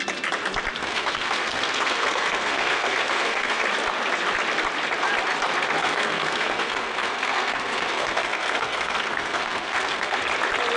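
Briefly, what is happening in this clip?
Audience applauding.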